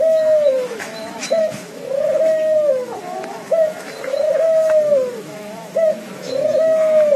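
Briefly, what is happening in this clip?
A dove cooing over and over: a short note.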